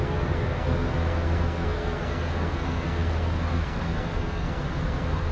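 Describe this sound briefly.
Steady low rumble of a vehicle's engine, running evenly without a break.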